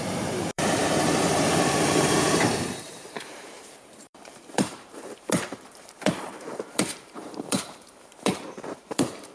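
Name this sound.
axe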